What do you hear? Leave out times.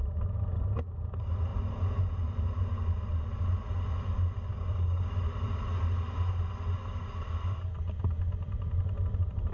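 Steady low rumble of a bicycle rolling over brick pavement, recorded from the handlebar.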